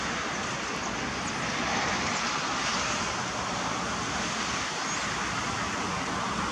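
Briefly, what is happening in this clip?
Steady, even noise of road traffic, with no separate events standing out.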